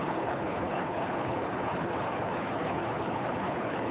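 Steady rushing noise of airflow and jet engines aboard an aircraft in flight, even and unchanging throughout.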